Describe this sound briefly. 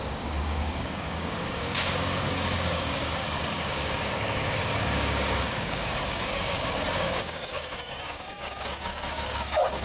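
Automated side-loader garbage truck's diesel engine growing louder as it pulls up.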